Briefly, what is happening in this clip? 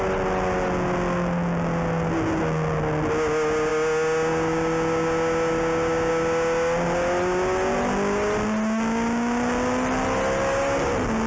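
Ferrari F430 GT race car's V8 engine heard loud from inside the cockpit at racing speed, its pitch repeatedly climbing and dropping as the driver accelerates, shifts gears and brakes through the corners.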